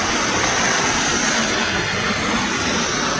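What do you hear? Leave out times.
Steady rushing noise of a waterfall: water pouring over rocks, even and unbroken.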